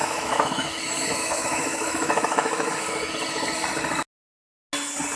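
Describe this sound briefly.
Electric hand mixer running, its twin wire beaters whipping cream in a plastic bowl: a steady motor hum with the beaters rattling against the bowl.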